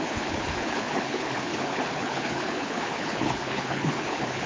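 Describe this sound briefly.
Rushing water of a shallow rocky stream flowing over stones: a steady, even rush.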